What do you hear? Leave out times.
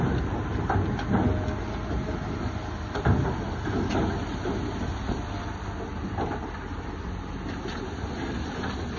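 Diesel engine of heavy earthmoving machinery running steadily, with loud metallic clanks and bangs at irregular intervals.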